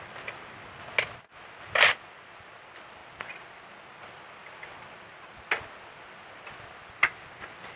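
A handful of short, sharp clicks and knocks, about six spread over several seconds, as a rear wheel is fitted into a mountain bike's frame and rear dropouts. The loudest, about one and a half seconds in, is a slightly longer rattle. A low steady hiss runs underneath.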